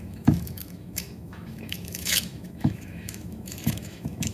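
Handling of a wrapped chocolate: a few soft knocks and a short crinkle of the wrapper a little after two seconds in.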